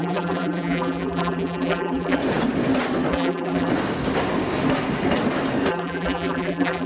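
Old Berlin S-Bahn electric multiple unit, a Class 476 'Nietenreko' rebuilt from a pre-war Stadtbahn train, rolling slowly past. It gives a steady low hum under the clickety-clack of its wheels over rail joints and points, with the clicks coming thicker and sharper near the end.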